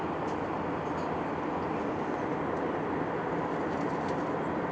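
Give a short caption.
Steady cabin noise of an Airbus A319 in flight, heard from a window seat: jet engine and airflow noise holding an even level.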